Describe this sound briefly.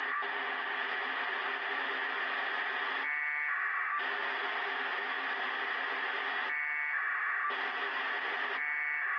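FM radio receiver on 145.825 MHz, the ISS APRS frequency, giving steady open-squelch hiss.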